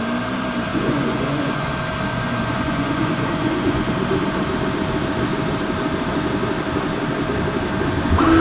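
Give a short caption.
Snapmaker J1 IDEX 3D printer running a print: a steady fan hum with constant high tones, under stepper-motor whine that rises and falls in pitch as the print head moves back and forth.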